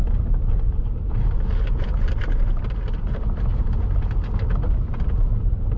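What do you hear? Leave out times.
Car driving slowly, heard from inside the cabin: a steady low road rumble from the tyres and engine on a dirt-and-gravel country road.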